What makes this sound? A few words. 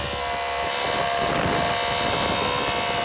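machine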